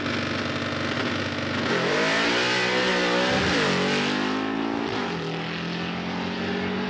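Drag-racing cars' engines rumbling at the starting line, then launching hard about one and a half seconds in. The engine revs climb and fall back twice at the gear changes, then hold steadier as the cars run away down the strip.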